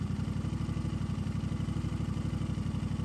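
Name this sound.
motorcycle exhaust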